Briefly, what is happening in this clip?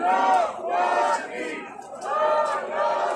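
Large crowd of protesters chanting a slogan together, loud, in repeated rhythmic phrases.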